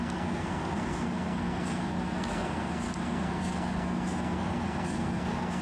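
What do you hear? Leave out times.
Diesel passenger locomotives at a station platform.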